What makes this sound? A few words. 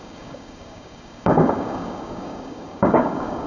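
fireworks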